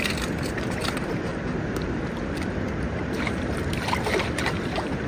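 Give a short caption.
Shallow river flowing steadily.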